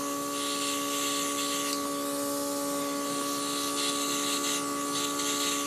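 Makeup airbrush compressor humming steadily while the airbrush gun sprays with a soft airy hiss that comes and goes.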